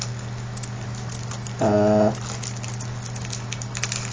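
Light rustling and crinkling of a small taped paper package of cube stickers being handled and picked open by hand. A short hummed 'mm' about two seconds in.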